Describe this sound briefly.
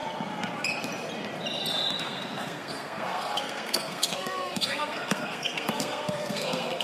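A basketball game on a hardwood court in a large, echoing hall: the ball bouncing, sneakers squeaking and players calling out.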